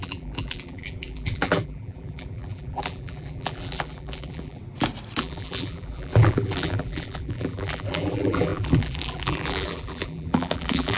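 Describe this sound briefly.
Packaging being handled: bursts of crinkling and rustling, with scattered clicks and knocks.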